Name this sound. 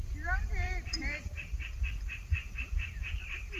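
animal calls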